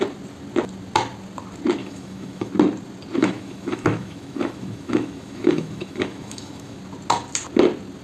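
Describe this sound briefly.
Close-miked chewing of dry Ural black edible clay.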